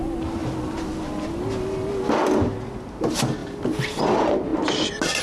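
A wooden drawer pulled open with a short sliding scrape about two seconds in, followed by several knocks and clicks as things inside it are handled.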